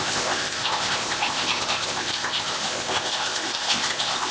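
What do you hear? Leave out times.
Heavy hail, stones the size of ping-pong balls, pelting down in strong wind: a loud, dense, unbroken clatter of countless small impacts.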